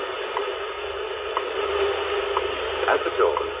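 Shortwave reception of the WWV time station: steady static hiss with a short tick once every second, the station's seconds pulses. A voice starts near the end.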